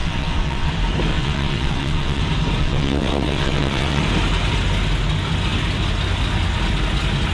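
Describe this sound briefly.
Classic car engines running as cars roll slowly past, a steady low engine sound throughout.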